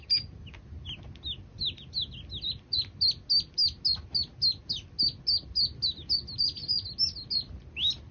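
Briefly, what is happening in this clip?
Call duck ducklings peeping.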